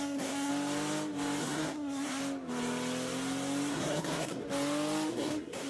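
BMW E30 doing a smoky burnout: the engine is held at high revs while the rear tyres squeal. The engine note sags and recovers a few times, with brief dips in loudness.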